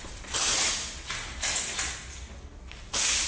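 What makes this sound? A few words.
airsoft gun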